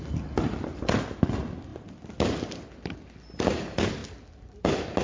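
Consumer firework cake firing a rapid series of shots, a sharp bang roughly every half second, each followed by a crackling tail as the aerial bursts break.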